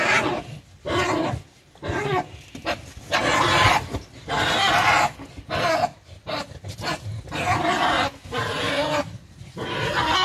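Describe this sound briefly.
Two European badgers fighting.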